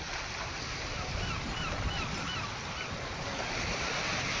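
Sea surf breaking and washing over the shallows, with wind blowing across the microphone.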